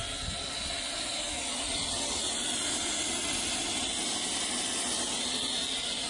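Pressurised Rim Guard beet-juice ballast and air jetting out of a Kioti CX2510 tractor tire's open valve stem in a steady hissing spray. The core has blown out of the rubber valve stem, which the owner blames on the beet juice eating the glue that holds the core.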